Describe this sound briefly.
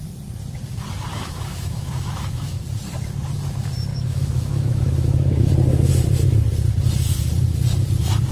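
Dry straw rustling and crunching as it is pushed by hand into woven sacks.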